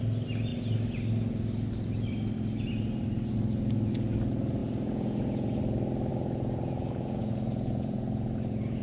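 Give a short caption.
Steady hum of a bow-mounted electric trolling motor, with birds chirping.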